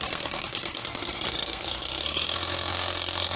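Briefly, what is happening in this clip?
OKMO R30 1:5-scale Harley-Davidson Panhead V-twin model petrol engine running after a cold start on the first pull of the rope starter.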